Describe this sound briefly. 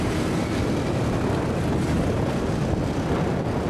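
Motorcycle engine running while riding, with wind buffeting the microphone.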